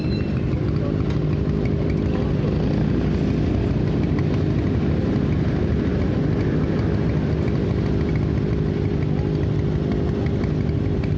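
Motorcycle engines idling in stopped traffic: a steady low hum that cuts off suddenly just before the end.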